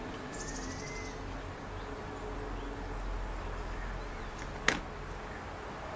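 Steady outdoor background noise with a faint hum, a brief high chirring about half a second in, and a single sharp click about four and a half seconds in, with a softer click near the end.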